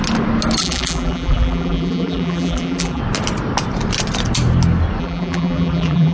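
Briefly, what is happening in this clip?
Metal climbing hardware, carabiners and quickdraws on a climber's harness, clinking and jingling in sharp scattered clicks.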